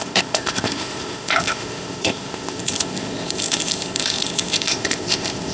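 A big knife splitting thin sticks of wood on a chopping stump: quick, sharp clicks and cracks as the blade is set and worked down the grain. They come in two flurries, with one louder crack about one and a half seconds in.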